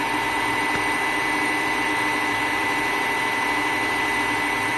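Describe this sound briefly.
Belt-driven CEMB balancing machine spinning a steel rotor through a measuring run with a test weight fitted.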